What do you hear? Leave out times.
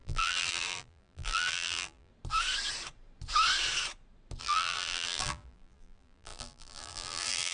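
A lump of potato charcoal scratching across smooth heavy drawing paper.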